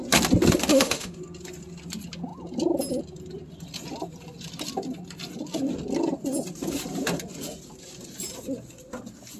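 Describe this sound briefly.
Domestic pigeons cooing over and over, low and throaty, several birds overlapping.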